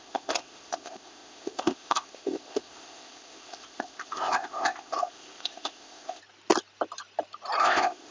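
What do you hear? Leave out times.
Singer 2263 sewing machine stitching slowly and stop-start, irregular clusters of short needle clicks over a steady low hum.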